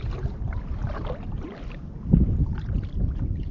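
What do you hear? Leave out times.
Wind rumbling on the microphone over water lapping and splashing against a kayak hull, with a few small knocks.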